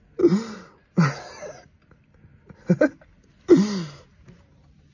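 A man's short wordless vocal exclamations, four in about four seconds, each rising then falling in pitch. They are his reaction to the cold after wading through knee-deep snow in shorts.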